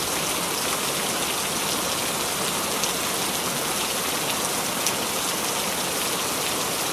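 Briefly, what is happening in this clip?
Steady rain falling, an even hiss with an occasional single drop ticking a little louder.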